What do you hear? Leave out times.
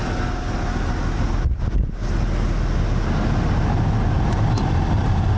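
Honda Accord's climate-control blower running with the engine on: a loud, steady rush of air with a low hum, the AC blowing again after the blend door actuator repair.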